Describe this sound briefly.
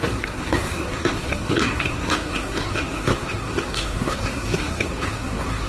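Close-miked chewing and biting of a crispy breaded chicken nugget.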